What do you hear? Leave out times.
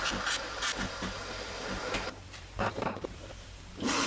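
Handling sounds while making a latte with a home espresso machine and a stainless milk pitcher.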